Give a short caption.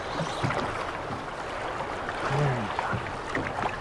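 Steady rushing of river current flowing around a drift boat.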